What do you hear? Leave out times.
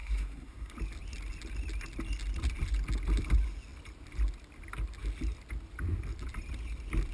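Choppy sea water slapping and sloshing against a kayak hull.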